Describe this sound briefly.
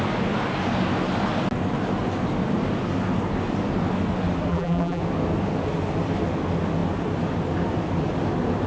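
Whirlpool spa bath with its jets running: water churning and bubbling steadily over a low, steady hum from the pump.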